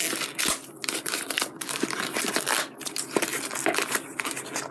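A toy blind pack's paper packaging being torn open by hand, crinkling and ripping, with a couple of louder rips.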